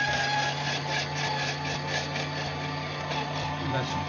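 VEVOR 250 W electric cheese grater (salad shooter) running at its single speed, its motor humming steadily while the spinning shredder drum grates cucumber with a rasping scrape.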